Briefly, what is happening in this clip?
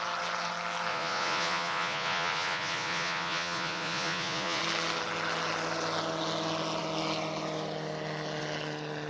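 Homemade ultralight helicopter's engine and rotor running in flight, a steady drone held at one pitch.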